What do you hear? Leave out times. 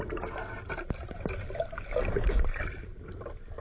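Water sloshing and gurgling against the camera as a diver swims and moves underwater, in irregular surges of splashing and bubbling with a low rumble.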